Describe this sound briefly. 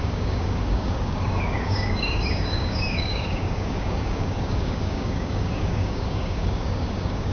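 Dawn chorus of garden birds: several birds singing and calling over one another.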